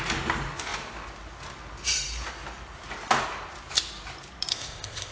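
Hands handling a shower set in plastic blister packaging and a paper catalogue sheet: rustling and crinkling with a few sharp knocks, the loudest a little after three seconds in.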